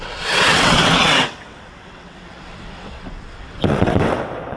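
Comet Goldrush firework rocket launching with a loud whoosh lasting about a second. About two and a half seconds later it bursts: one sharp bang followed by a few quick cracks.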